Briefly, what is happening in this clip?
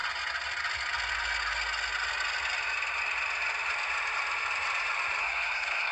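Sound decoder in an HO-scale Rapido diesel locomotive playing its diesel engine running sound through the model's small speaker as it rolls along the track, growing steadily louder.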